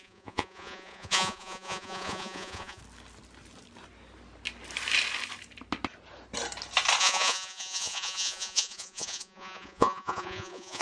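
Whole dried corn kernels being scooped from a plastic bucket and poured into a stainless steel bowl, rattling and clinking against the metal in several separate pours, the longest lasting about three seconds. A sharp click comes near the end.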